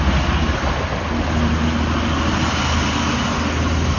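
Honda CBZ Xtreme's single-cylinder engine idling with a steady low rumble, with road traffic noise around it.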